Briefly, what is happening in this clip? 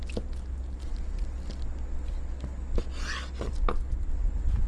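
Chef's knife slicing through smoked pork belly with a crusty bark, the blade knocking down onto a wooden cutting board several times. Between the knocks come a few short scraping strokes as the blade saws through the crust.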